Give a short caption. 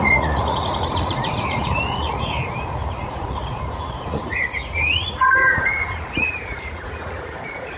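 Birds singing and chirping.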